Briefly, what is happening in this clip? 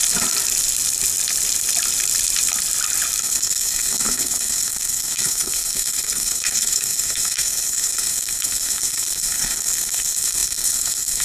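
Underwater ambience picked up by a camera below the surface.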